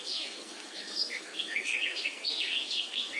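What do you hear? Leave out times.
Birdsong.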